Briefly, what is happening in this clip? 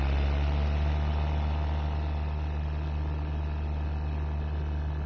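Light aircraft's engine and propeller going to full power for take-off.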